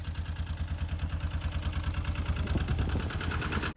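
Narrowboat engine running with an even, rhythmic beat, growing a little louder, then dropping suddenly to a quieter run near the end.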